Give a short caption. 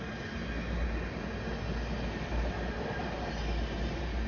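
Freight train's cars, tank cars among them, rolling past at speed: a steady rumble and clatter of steel wheels on the rails.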